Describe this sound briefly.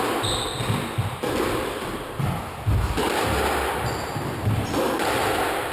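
Squash rally.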